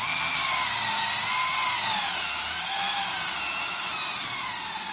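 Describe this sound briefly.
Power drill driving a 3-inch hole saw through a plastic fuel cell. It starts with a few short bursts.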